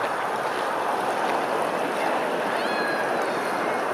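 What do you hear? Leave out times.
A steady rush of open water.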